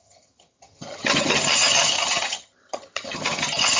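A vintage Suffolk engine cranked over twice on its pull-start, each pull a fast rattling whirr of a second and a half, with a short break between. The engine does not fire: no spark jumps at the grounded plug.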